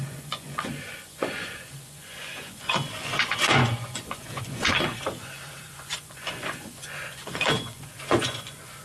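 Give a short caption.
Metal knocks, clicks and rattles from a steel Harbor Freight drywall lift being handled and set up, with an irregular string of knocks.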